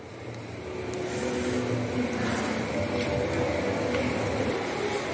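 Shopping mall background noise: a steady low rumble under a murmur of distant voices, with faint held tones in the middle.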